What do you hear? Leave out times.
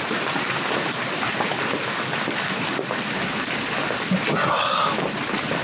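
Heavy rain pattering on a tarp overhead, a dense steady spatter of drops.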